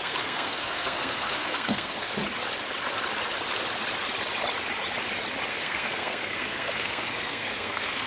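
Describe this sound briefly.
Thousands of young desi magur (walking catfish) splashing and churning the surface of a shallow tank in a feeding frenzy on scattered feed pellets.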